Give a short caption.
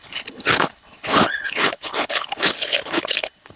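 Sonic-style nugget ice being crunched and chewed in the mouth.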